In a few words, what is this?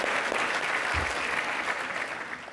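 applause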